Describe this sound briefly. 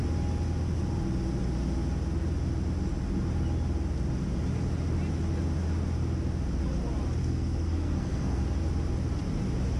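Sportfishing boat's engine running steadily underway, a loud constant drone with a thin steady whine above it, over the rush of the wake.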